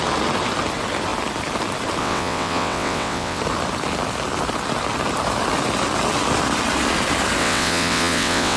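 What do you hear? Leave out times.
Heavy rain falling steadily on a street and pavement, a dense, even hiss.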